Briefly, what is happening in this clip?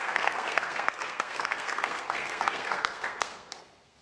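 Audience applauding. A few scattered claps come first.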